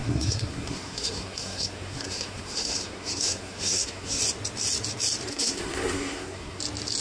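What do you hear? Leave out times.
Gold Dollar 66 straight razor scraping through stubble and lather on the neck in many short, faint strokes.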